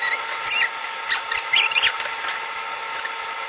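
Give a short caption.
Cardboard 3D puzzle pieces being pressed out of their die-cut sheet and handled.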